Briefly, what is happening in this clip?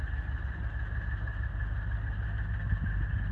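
Slow-moving vehicles in a procession, led by a 1972 Chevrolet C10 pickup rolling past, make a steady low engine rumble.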